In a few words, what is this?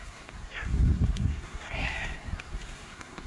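wind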